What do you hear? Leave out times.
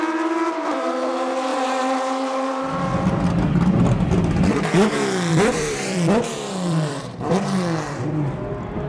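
Several racing six-cylinder inline engines at full throttle, their pitch rising and falling as the cars accelerate, brake and pass one another.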